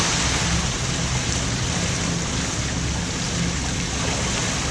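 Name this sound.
splash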